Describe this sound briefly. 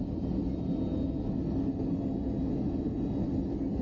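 Steady airliner cabin noise in flight: engines and rushing air heard from inside the cabin, with a constant low hum running under it.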